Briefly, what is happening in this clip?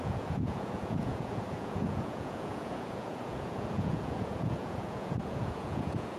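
Steady outdoor wind noise.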